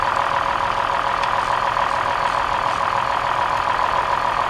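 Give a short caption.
2003 Toyota Highlander's V6 engine idling steadily while the faulty ignition coil on a misfiring front cylinder is swapped for a new one.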